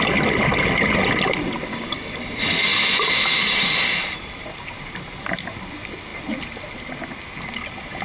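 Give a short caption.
Scuba diver breathing through a regulator underwater: exhaled bubbles rumbling and gurgling past the mask in four bursts.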